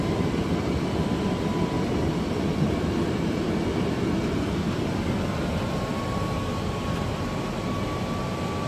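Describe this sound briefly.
Steady cockpit noise of an Airbus A330 on its approach descent.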